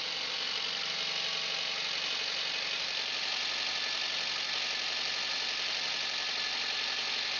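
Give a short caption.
Honda Civic engine idling cold, running steadily with a slight swell in level a couple of times.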